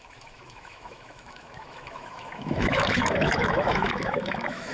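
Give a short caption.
Underwater sound heard from a mask-mounted camera.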